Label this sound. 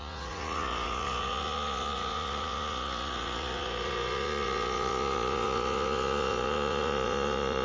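espresso machine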